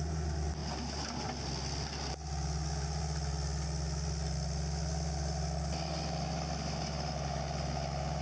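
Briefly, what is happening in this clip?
Diesel engine of a CAT compact track loader running steadily at working speed, driving a Brontosaurus forestry mower head as it clears brush.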